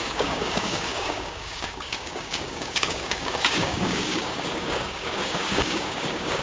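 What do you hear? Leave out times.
Muddy water sloshing and splashing as a person wades through a swamp mud hole, with many short splashes over a continuous churning wash.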